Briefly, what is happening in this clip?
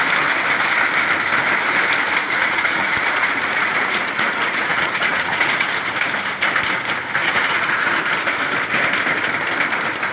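Heavy hail falling.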